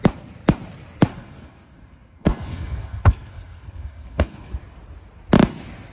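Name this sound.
fireworks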